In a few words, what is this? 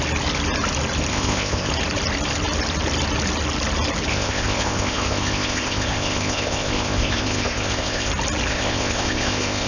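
stream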